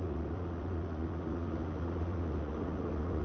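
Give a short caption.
Class 43 HST power car's MTU diesel engine ticking over at the platform.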